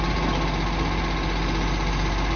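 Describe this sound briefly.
Side-loading garbage truck's engine running steadily while its automated lift arm grabs, raises and empties wheelie bins. About half a dozen short clunks of bins and the arm break through the engine sound.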